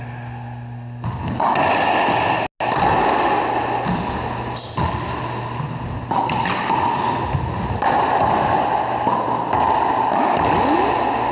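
Racquetball play: the ball smacks off racquets and the court walls in quick, irregular hits, starting about one and a half seconds in.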